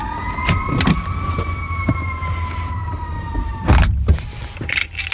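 A high, wavering tone that rises a little and then slowly falls for about four seconds, then a single heavy thump of the pickup's door shutting, followed by a few light clicks.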